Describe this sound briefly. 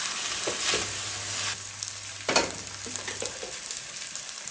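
Food frying in a pan with a steady sizzle, stirred and scraped with a utensil in quick clicks and knocks.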